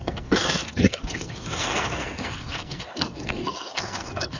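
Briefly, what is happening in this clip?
Thin plastic masking film crinkling and tearing as it is pulled and pressed down with masking tape over a car body, coming and going unevenly.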